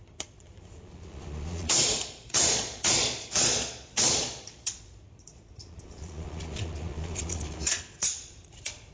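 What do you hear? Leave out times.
Gunshots at a shooting range.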